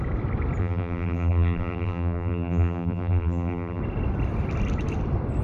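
Thrown rocks hitting thin lake ice, which answers with short high chirps like a hollow bird chirp or a sci-fi blaster: acoustic dispersion in the ice, the highs arriving ahead of the lows. These sit over a steady low rumble of city background noise, the loudest sound throughout.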